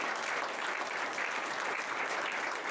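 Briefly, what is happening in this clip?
Audience applauding: a roomful of people clapping their hands, a dense, steady patter.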